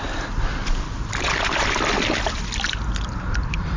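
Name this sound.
water splashing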